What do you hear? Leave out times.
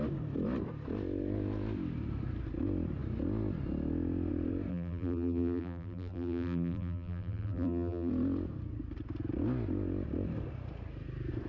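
Dirt bike engine revving up and down constantly under the rider's throttle.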